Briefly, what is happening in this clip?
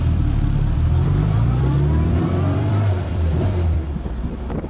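Rover Mini's A-series four-cylinder engine heard from inside the cabin while accelerating through the gears. Its pitch climbs, drops at a gear change, climbs again.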